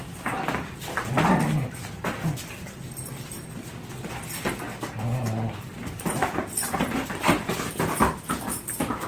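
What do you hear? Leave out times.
Dogs play-fighting: short low growls a few times, with scuffling and clicking from paws on the floor.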